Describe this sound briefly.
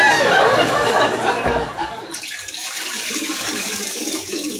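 Water sloshing and splashing in a plastic basin as fish are rinsed and the water is poured off.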